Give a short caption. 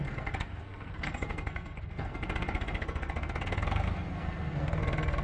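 Swaraj tractor diesel engines running hard under load, pulling a loaded earth scraper through sand, the engine note swelling and easing.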